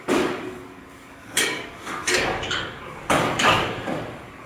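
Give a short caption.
Irregular metal clanks and knocks as a power steering rack is worked into a tubular steel chassis frame and bumps against the frame tubes.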